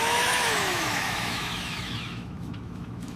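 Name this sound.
pole saw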